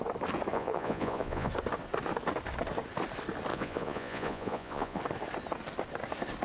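Wind buffeting the camera microphone: a steady rushing noise full of fine crackles, with low rumbling gusts about one and a half and two and a half seconds in.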